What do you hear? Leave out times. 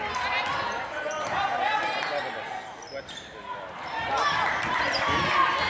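A basketball dribbled on a hardwood gym floor, its bounces thudding under a steady hubbub of crowd voices and shouts in the gym.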